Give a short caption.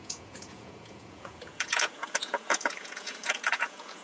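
Small screwdriver removing the screws from a Seagate 500 GB SATA hard drive's metal case: irregular metallic clicks and ticks of the bit in the screw heads and loose screws clinking.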